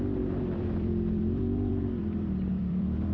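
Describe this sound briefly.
Polaris RZR side-by-side's engine pulling steadily at mid-to-high revs, heard from the cab. The revs dip briefly about half a dozen times as the throttle is eased off and come back up as it is reapplied.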